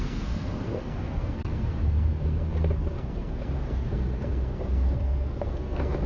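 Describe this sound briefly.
Wind buffeting the microphone while cycling through city traffic on rain-wet streets.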